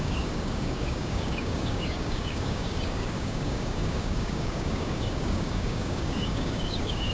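Small birds twittering in short, quick chirps, twice in clusters, over a steady low outdoor background noise.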